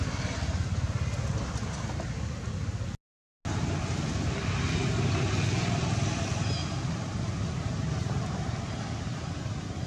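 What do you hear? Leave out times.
Steady outdoor rumble and hiss with no clear single source.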